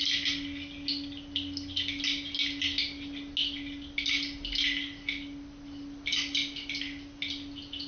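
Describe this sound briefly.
Singing bowl ringing out in one long, pure tone with a slow wavering pulse, fading gradually. Faint irregular high chirps and clicks run over it.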